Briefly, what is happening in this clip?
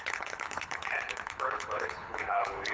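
Scattered clapping from a small audience, irregular hand claps throughout, with a few voices in the crowd.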